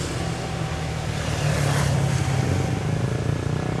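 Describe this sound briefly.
Diesel engine of a KAI CC 206 (GE C20EMP) diesel-electric locomotive running under power as it moves slowly away from the platform.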